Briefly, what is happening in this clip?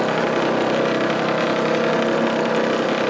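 Ryobi battery-powered pump sprayer's motor running steadily while pre-spray is sprayed onto carpet.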